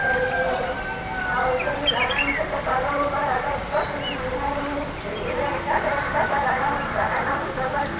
Nullatanni, Munnar, Kerala, India - dawn Munnar - over the valley
dawn Munnar - over the valley part one